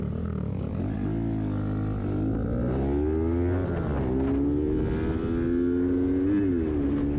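Suzuki Smash 115 single-cylinder four-stroke motorcycle engine accelerating at full throttle from a drag-race launch about half a second in. It revs to near 11,000 rpm, the note rising and then dropping sharply at each upshift, three times.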